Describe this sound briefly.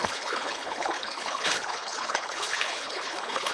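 Irrigation water flowing and gurgling through an earthen field ditch while a shovel scrapes up and dumps wet soil to build a dirt dam that shuts the water out of one field section.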